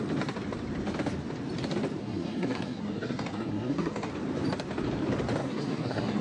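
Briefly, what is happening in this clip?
Narrow-gauge steam train passing close by, its coach wheels clattering over the rail joints.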